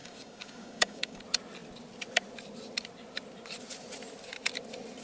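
Hoof knife paring the sole of a horse's hoof: a series of faint, irregular clicks and scrapes as the blade cuts.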